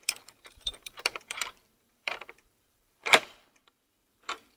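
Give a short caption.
Metal gate bolt and padlock being worked by hand: a series of separate clicks and short metallic rattles.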